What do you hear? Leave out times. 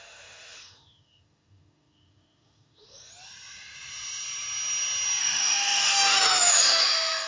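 E-Flite Habu SS 70 mm electric ducted-fan jet on a 6S battery flying overhead.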